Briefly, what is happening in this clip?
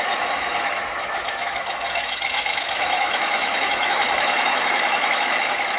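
Mack M125 10-ton truck's LeRoi V8 gasoline engine running steadily, swelling slightly in level now and then.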